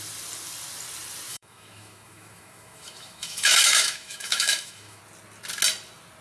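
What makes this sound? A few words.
frying basket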